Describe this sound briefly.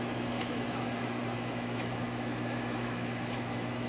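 Soft-serve ice cream machine's motor humming steadily with a low, even drone. A few faint light ticks sound over it.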